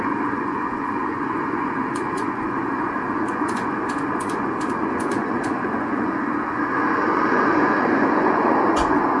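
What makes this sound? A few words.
traffic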